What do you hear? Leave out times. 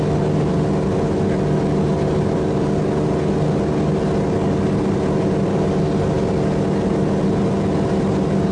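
Helio Courier's geared Lycoming GO-480 flat-six engine and propeller droning steadily in flight, heard from inside the cabin.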